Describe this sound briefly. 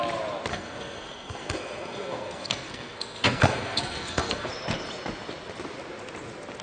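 Handballs bouncing and thudding on the wooden floor of a large sports hall, scattered throughout, with players' voices chattering in the background.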